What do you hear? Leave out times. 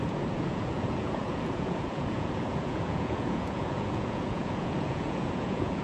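Fast-flowing river water rushing steadily past the bank.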